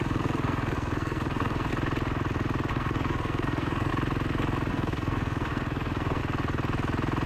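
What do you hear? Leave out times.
Dirt bike engine running at a steady, even pitch, with no revving up or down.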